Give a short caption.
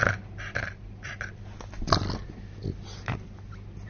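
Pug making an irregular run of short snorts, grunts and pants.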